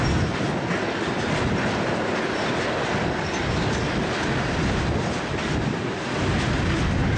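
Welded rail train's loaded flatcars rolling steadily past, wheels running on the rails in a continuous rumble, with wind buffeting the microphone.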